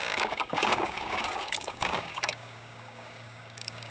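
Handling noise in a kayak as a caught crappie is dealt with: a run of scuffs and knocks with one sharp click about one and a half seconds in, then a low steady hum.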